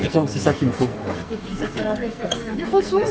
Maintenon, France - Supermarket
Recording of the clients in the supermarket just before Christmas.
24 December 2016